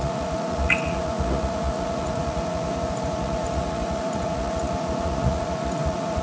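Two short mouse-button clicks, about six seconds apart, over a steady electrical hum and faint hiss.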